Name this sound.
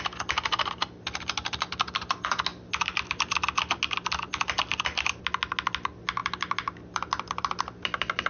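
mechanical keyboard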